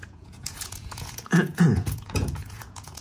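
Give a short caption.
Foil booster pack wrapper crinkling and rustling as it is picked up and handled.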